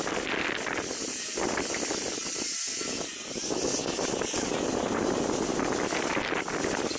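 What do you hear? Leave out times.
Handheld corded power tool sanding timber beams, a steady hissing rasp that swells and dips as it is worked along the wood. Wind noise on the microphone.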